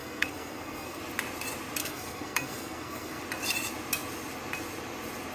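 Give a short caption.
Steel spatula scraping and clicking against a steel kadai as whole spices and dried red chillies are stirred while dry-roasting, with irregular sharp taps over a steady hiss.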